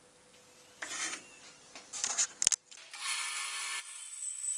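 Hands rubbing and knocking on a bandsaw's table and fence, with a sharp click, then from about three seconds in a bandsaw running with a steady high whine as a board is fed into the blade.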